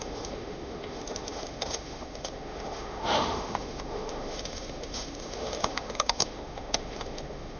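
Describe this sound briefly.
Leopard chewing and tearing at a porcupine carcass: faint, irregular crunching and crackling clicks.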